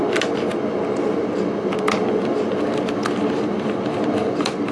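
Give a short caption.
Small screwdriver backing screws out of the underside of a Dell Latitude D430 laptop: scattered light clicks and taps of metal on the plastic case, over a steady low hum.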